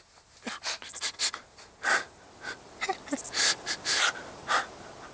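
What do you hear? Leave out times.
A young person crying.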